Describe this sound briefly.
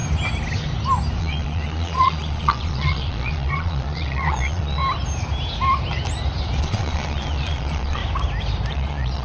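Outdoor birds calling: many short scattered chirps and calls, some sliding up or down in pitch, over a low steady rumble.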